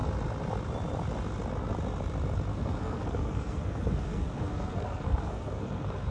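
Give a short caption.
Diesel tractor engine running steadily under load while it pulls a disc harrow through sandy soil.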